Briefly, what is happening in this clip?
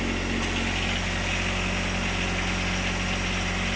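John Deere compact tractor engine running at a steady idle, with an even, unchanging drone.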